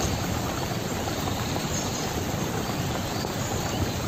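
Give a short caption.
Outdoor nature ambience.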